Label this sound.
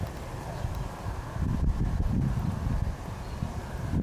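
horse hooves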